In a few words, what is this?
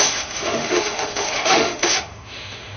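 skimmer scraping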